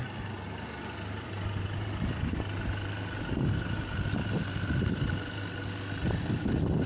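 Twin Honda 150 four-stroke outboard motors idling with a steady low hum. Several dull thumps come in the second half, the loudest about six and a half seconds in.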